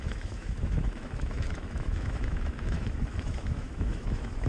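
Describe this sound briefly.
Wind buffeting an action camera's microphone during a mountain bike descent, with the steady rumble of tyres on a wet, muddy trail and the rattle of the bike over rough ground.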